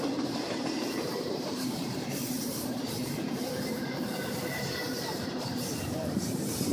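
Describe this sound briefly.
Double-stack container freight train rolling past close by: a steady rumble and clatter of wheels on rail joints.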